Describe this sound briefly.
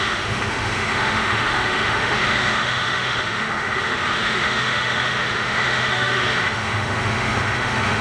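Dominator gyroplane's pusher engine and propeller running at takeoff power during the takeoff roll and climb-out.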